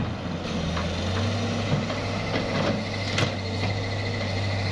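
Wheeled hydraulic excavator's diesel engine running steadily as it digs, with a few sharp knocks as the bucket works the stony soil.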